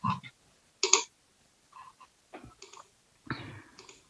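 A few faint, sparse computer mouse clicks in near silence, as a screen share is started and a slide presentation opened.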